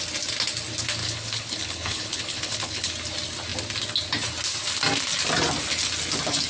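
Sliced shallots and garlic sizzling in oil in a stainless steel wok, with a wooden spatula stirring and scraping against the pan. The aromatics are being fried at medium heat until wilted, and the frying and stirring get louder about four and a half seconds in.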